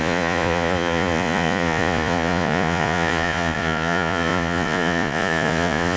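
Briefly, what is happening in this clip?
Coupled E5 and E6 series Shinkansen train pulling into the platform and slowing.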